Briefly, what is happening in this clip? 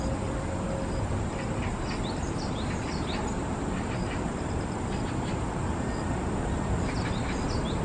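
Outdoor ambience: a steady low background noise with many short, scattered high chirps throughout.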